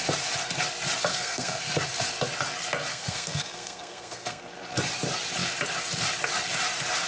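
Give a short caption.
Food sizzling in a pot while a wooden spatula stirs and scrapes it, with scattered sharp knocks of the spatula against the pot.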